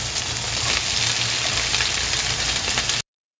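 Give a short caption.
Chopped napa cabbage sizzling in an oiled frying pan on a gas burner, a steady frying hiss with light knife strokes on a wooden cutting board.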